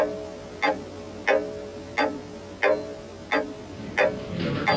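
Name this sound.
clock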